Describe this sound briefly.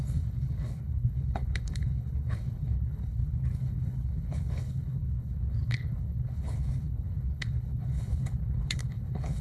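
Fingers rummaging through mealworms and their bran substrate in a plastic tub, with faint scattered scratches and light clicks, over a steady low hum.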